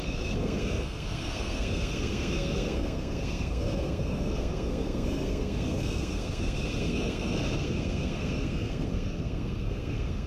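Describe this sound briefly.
Steady, loud wind noise buffeting a GoPro HERO4's microphone on a bicycle coasting downhill, a dense low rumble with a fainter hiss above it.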